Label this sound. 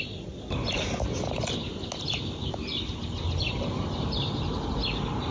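birds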